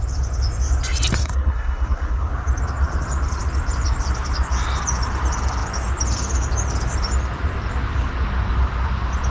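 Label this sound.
outdoor ambience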